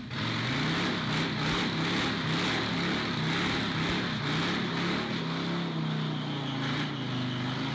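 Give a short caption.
Big Dog chopper's S&S 107 V-twin revving in short blips.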